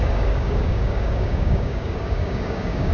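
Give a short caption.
Car engine idling steadily.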